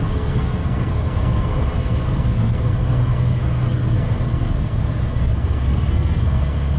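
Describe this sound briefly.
Steady road noise inside a car driving at highway speed: a continuous low rumble of tyres and engine.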